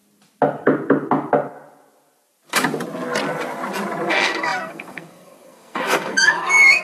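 Intro of a trap beat: five quick knocks about half a second in, then sampled voices and a high rising cry. A deep 808 bass hit comes in just before the end.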